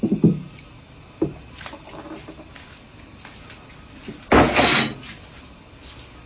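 Kitchen things being handled by the stove: a few soft knocks, then a loud clinking clatter about four and a half seconds in.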